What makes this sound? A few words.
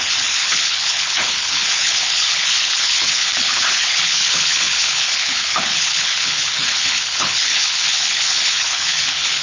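frying food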